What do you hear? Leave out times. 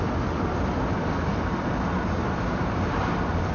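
Steady engine and road noise heard inside the cabin of a 1967 Alvis TF21 with its straight-six cruising at about 45 mph in overdrive under very light load, the engine turning at little more than a fast idle. The noise is an even, low rumble with no changes.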